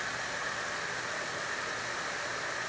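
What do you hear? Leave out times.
Milling machine spindle running as an end mill cuts a keyway in a motor shaft, under the steady hiss of an air mist coolant sprayer and a low motor hum.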